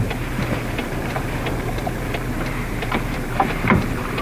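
Scattered taps of raindrops hitting the car's body and windshield during a thunderstorm, over a steady low hum from inside the car. A few louder knocks come near the end.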